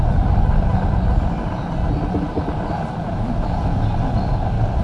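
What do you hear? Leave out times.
Busy warehouse-store din: many shoppers' voices chattering indistinctly over a steady low rumble of shopping trolleys rolling on a concrete floor.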